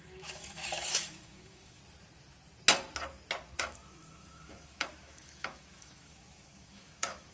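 Metal spoon stirring cashews frying in ghee in a small metal pan, clinking against the pan in a string of sharp knocks from about two and a half seconds in. A brief hiss comes about half a second in.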